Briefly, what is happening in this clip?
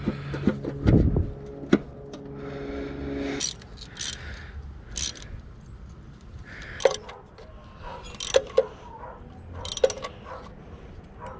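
Metal tools and parts clinking and knocking during hands-on engine work: a string of sharp, irregular clinks.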